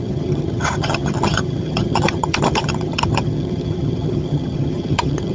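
Handling noise from a handheld camera being moved: a flurry of small clicks and rustles from about a second in to about three and a half seconds in, then one more click near the end, over a steady low room hum.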